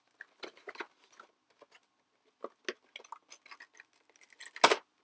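Plastic toy packaging and action-figure pieces being handled: scattered crinkles and clicks, with one louder crackle near the end.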